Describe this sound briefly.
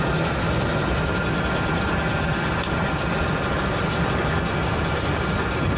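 Canadian Pacific freight train's diesel locomotives approaching with a steady engine rumble, over wind noise on the microphone.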